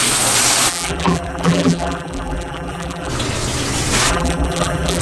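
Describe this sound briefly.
Hose spray gun jetting water onto a plastic cutting board and fish, in two long hissing spells.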